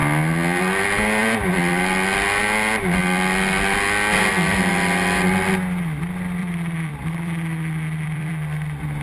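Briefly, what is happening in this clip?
Honda NSF150R racing motorcycle's engine, recorded onboard, pulling away and accelerating hard. The revs climb and drop sharply at each upshift through the gears, hold high along a straight, fall away for a corner and climb again. Wind rushes over the microphone throughout.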